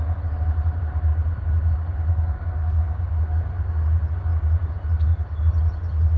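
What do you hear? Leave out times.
Approaching freight train led by an EMD SD40-2 diesel locomotive, its engines running with a steady low rumble.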